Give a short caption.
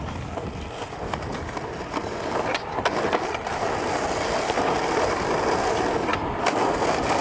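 Skateboard wheels rolling over concrete pavement as the rider pushes along, a steady rolling rumble broken by a few sharp clicks.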